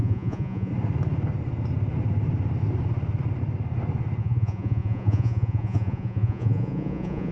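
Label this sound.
train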